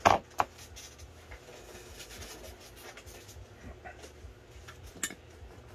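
Small hand tools being handled and set down on a workbench: two sharp clicks just after the start and another about five seconds in, with a few faint ticks over a low steady hum.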